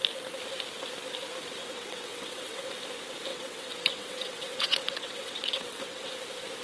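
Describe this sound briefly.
Underwater camera recording.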